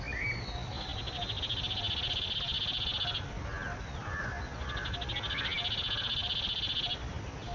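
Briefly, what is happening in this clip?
Common iora (Aegithina tiphia) singing.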